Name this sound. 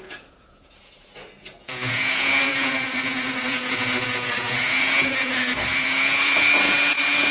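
rotary tool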